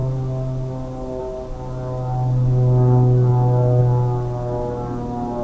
Dorridge, West Midlands, UK - Garden 8
3 minute recording of my back garden recorded on a Yamaha Pocketrak